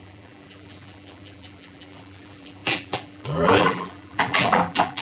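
Crushed chilli flakes shaken from a spice jar into a glass bowl: a run of faint light ticks, then one sharp click about two and a half seconds in, with a few softer clicks after.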